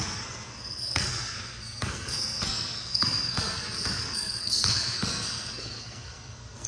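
Basketball bouncing during a pickup game, irregular sharp thuds about once or twice a second, with short high-pitched squeaks over them.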